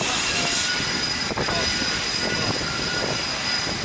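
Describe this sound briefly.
Carrier flight-deck noise of nearby jet engines.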